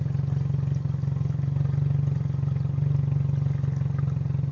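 1998 Chevy Prism's four-cylinder engine idling steadily, running on chocolate milk mixed into its engine oil and petrol.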